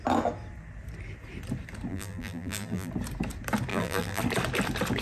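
Wire whisk beating eggs, sugar and milk in a ceramic bowl: a fast run of clicks and scrapes as the metal tines strike the bowl, getting quicker and louder over the last couple of seconds. A single sharp knock comes just after the start.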